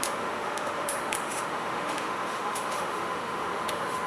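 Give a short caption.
Light plastic clicks and taps as a SIM card and its plastic nano-SIM adapter are handled between the fingers, a dozen or so short ticks scattered unevenly over a steady background hiss.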